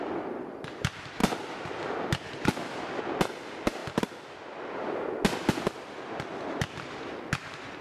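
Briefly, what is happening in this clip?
Strobe fireworks cakes firing: a rapid, irregular string of sharp cracks and bursting reports over a steady crackling hiss that swells and fades in waves.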